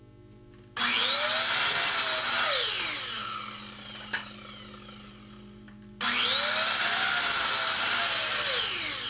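Mastercraft sliding mitre saw making two crosscuts in a board. Each time the motor starts abruptly and spins up to a high whine, runs for about two seconds as the blade cuts, then winds down with a falling pitch after the trigger is released. There is a light knock between the two cuts, and a faint steady hum underneath.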